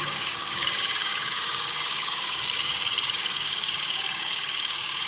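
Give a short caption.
A wood block being sanded on the spinning sandpaper disc of a homemade rotary sander driven by a 24 V DC motor taken from a reverse-osmosis water pump: a steady scratchy sanding noise.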